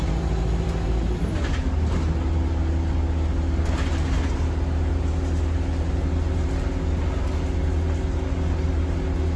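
Diesel engine and drivetrain of an Alexander Dennis Enviro200 MMC bus running steadily, heard from inside the cabin, with a deep rumble and an engine note that changes pitch about one and a half seconds in.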